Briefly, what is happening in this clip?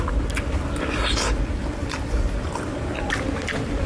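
Close-up mouth sounds of a person eating soft fruit jelly: irregular wet smacking clicks and chewing.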